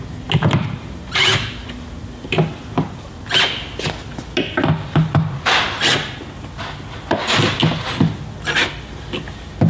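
Cordless drill snugging down the stainless screws that hold a jet ski sponson to the hull, in short irregular bursts with sharp clicks and knocks as each screw is tightened.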